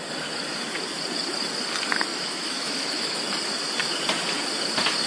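Night-time insect chorus: a steady high-pitched buzz with a faster pulsing trill above it, over an even background hiss, with a few faint clicks.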